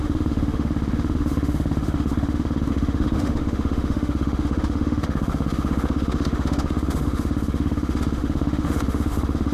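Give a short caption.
2017 KTM 350 EXC-F dirt bike's single-cylinder four-stroke engine running at steady revs close to the helmet microphone.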